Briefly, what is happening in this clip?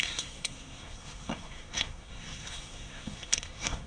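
Icy slime being poked and stretched by fingers in a plastic tub.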